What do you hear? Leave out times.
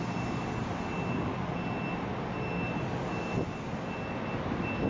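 NJ Transit multilevel push-pull train with an ALP-45A locomotive running at the platform: a steady low hum and rumble, with a high beep repeating evenly throughout and a few short clunks.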